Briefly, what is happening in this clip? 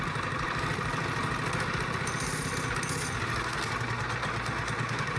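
Small single-cylinder Predator engine on a drift trike idling steadily while its carburetor idle setting is adjusted with a screwdriver.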